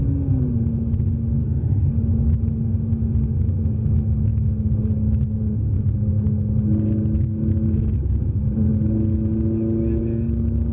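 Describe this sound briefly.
Ferrari 458 Italia's 4.5-litre V8 heard from inside the cabin at highway speed, over a deep steady rumble of engine and road.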